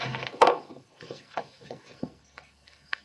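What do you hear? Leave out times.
Irregular clicks and knocks of a 35-microfarad capacitor being handled and fitted into a submersible water pump's housing.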